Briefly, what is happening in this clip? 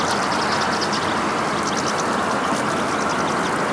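A flock of European goldfinches twittering, with clusters of rapid, high, short calls, over a steady rushing background noise.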